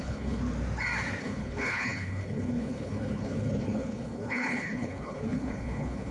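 Three short bird calls, about a second in, near two seconds, and a little past four and a half seconds, over a steady low hum.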